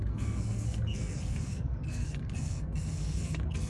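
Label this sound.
spray paint can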